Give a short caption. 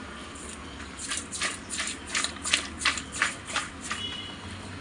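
Steel cooking pots and utensils being handled: a run of quick light clinks and knocks.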